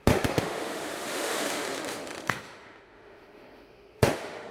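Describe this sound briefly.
Black Cat NTF-1 500-gram firework cake firing shot after shot.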